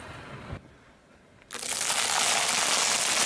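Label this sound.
crushing popcorn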